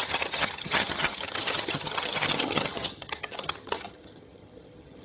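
Plastic packaging crinkling and rustling with rapid small clicks as parts are unpacked by hand, stopping about four seconds in.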